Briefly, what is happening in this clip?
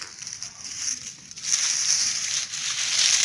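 A hand rummaging in and grabbing handfuls of dry pine needles on the ground.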